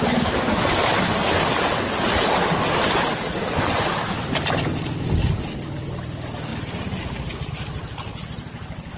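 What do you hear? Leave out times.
River water rushing and splashing against a wooden boat as it is poled up a shallow riffle, with wind buffeting the microphone.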